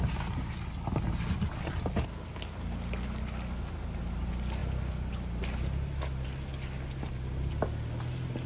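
A Ford Bronco Everglades' 2.3-litre EcoBoost four-cylinder runs low and steady at a slow off-road crawl. Scattered clicks and knocks come from the tyres rolling over wet rocks and mud.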